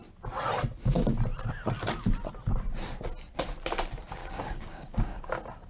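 A trading-card blaster box handled and opened by hand: irregular crinkling, scraping and tearing of its plastic wrap and cardboard, with a few short sharp crackles, starting about half a second in.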